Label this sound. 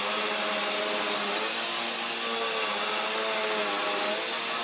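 vacuum cleaner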